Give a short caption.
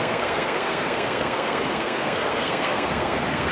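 Heavy rain pouring down on a paved street and road: a loud, steady, even hiss.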